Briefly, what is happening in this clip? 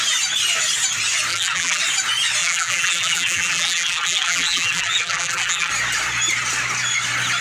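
A large flock of white broiler chickens calling all at once.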